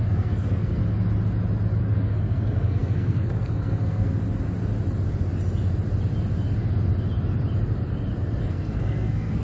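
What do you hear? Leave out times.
Diesel engines of a large river towboat pushing a loaded barge tow, heard as a steady low rumble with no change in pitch.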